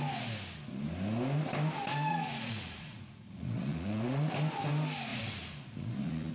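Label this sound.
car engine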